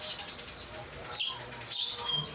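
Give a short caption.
Birds chirping and calling.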